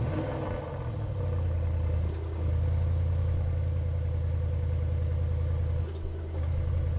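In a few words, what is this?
car engine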